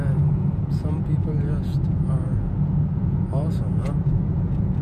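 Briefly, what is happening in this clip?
Steady low rumble of road and engine noise inside the cabin of a car moving in freeway traffic.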